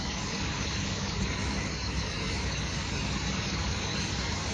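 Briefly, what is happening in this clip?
Compressed-air paint spray gun hissing steadily as it sprays paint onto a car body panel, over a steady low rumble.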